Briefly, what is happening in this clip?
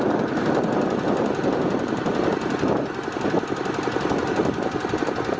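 Two-wheel walking tractor's engine running steadily while towing a trailer along a road.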